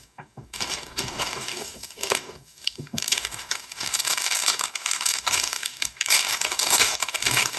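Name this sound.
card pack wrapper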